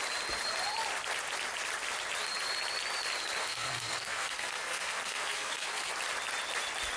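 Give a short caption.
Crowd applauding steadily, with a few high whistles over the clapping.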